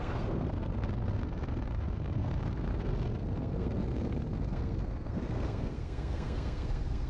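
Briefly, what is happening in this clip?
Wind buffeting a helmet camera's microphone in skydiving freefall, a loud, steady rush.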